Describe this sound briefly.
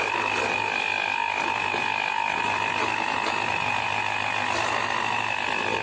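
Electric hand blender with a whipping-disc blade running steadily in a steel bowl of whipping cream, a constant high motor whine that stops abruptly.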